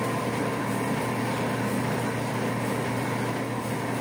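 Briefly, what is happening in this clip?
Pressure washer's electric motor running, belt-driving the pump, with a loud, steady low hum and mechanical whir.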